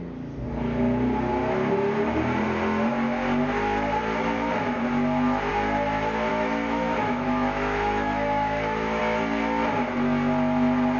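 Roush Yates Ford Daytona Prototype racing V8 (Cammer) running hard on an engine dynamometer, driven through a simulated lap of Daytona. It comes up to a loud, steady high-rev note about half a second in, with two brief dips in pitch in the second half.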